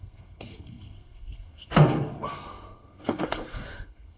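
Firewood logs being tossed onto a wood fire and knocking against each other: a light knock, a loud thud about two seconds in, then a couple of quicker knocks about a second later.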